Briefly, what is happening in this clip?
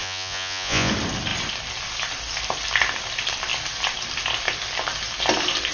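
Chopped ginger and garlic sizzling in hot mustard oil in a metal karahi, a steady crackling hiss of frying as they are browned.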